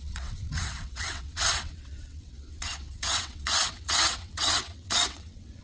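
Cordless drill driving a screw into a wooden board in short bursts: four quick pulses, a pause of about a second, then six more.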